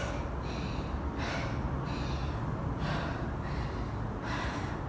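A person breathing audibly: short airy breaths in and out, about one a second.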